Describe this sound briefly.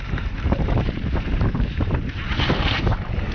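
Wind buffeting a helmet-mounted GoPro's microphone as a mountain bike rolls across gravel: a steady low rumble, with a scattered crackle of the tyres on the stones.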